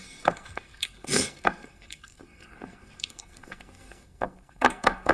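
Close-up mouth sounds of chewing battered fried food: wet chewing with scattered crisp crunches, and a quick run of loud crunches near the end.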